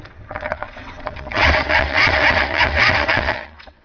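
Airsoft gun firing a long full-auto burst, a rapid mechanical rattle lasting about two seconds and starting about one and a half seconds in, with a few knocks just before it.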